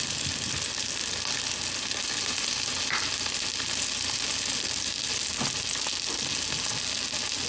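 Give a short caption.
Tilapia fillet sizzling steadily as it pan-fries in hot oil. A few dull knocks come through the sizzle.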